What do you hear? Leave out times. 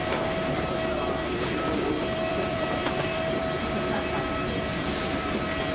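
Steady, loud machinery noise with a constant whine and a broad rushing hum beneath it.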